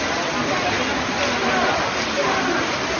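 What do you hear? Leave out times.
Indistinct overlapping voices of spectators and officials in an indoor swimming hall, over a steady wash of reverberant hall noise.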